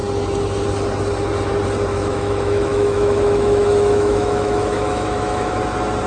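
Sewer vacuum truck running steadily, its engine and vacuum pump making an even drone with a held whine.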